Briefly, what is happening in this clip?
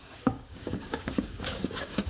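Cardboard packaging being handled by hand: a helmet box's flaps opened and a boxed, plastic-wrapped helmet slid out, with scraping, knocking and crinkling.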